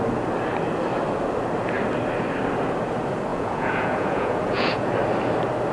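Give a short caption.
Steady rumbling background noise of an indoor corridor.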